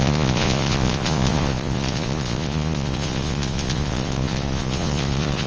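Fire burning after a blast: a steady low rumble with scattered crackles.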